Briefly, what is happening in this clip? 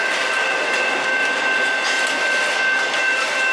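Intermodal freight train of double-stack container well cars and trailer flatcars rolling past at close range: steady noise of the wheels on the rail with frequent short knocks and a sustained high-pitched squeal.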